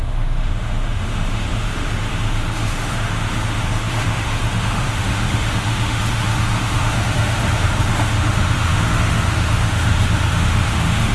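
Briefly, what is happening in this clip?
2005 Ford F-550's V10 gas engine idling steadily, heard from inside the cab.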